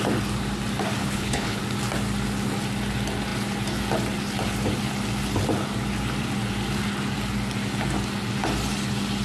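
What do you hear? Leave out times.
Rice sizzling as it fries in hot oil in a non-stick pot, with a metal spoon stirring and scraping through the grains.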